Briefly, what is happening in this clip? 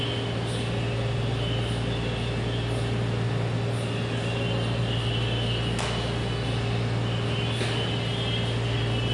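Steady low mechanical hum with a hiss over it, unchanging in level, as from a running room appliance. A few faint sharp clicks sound over it, spread across the stretch.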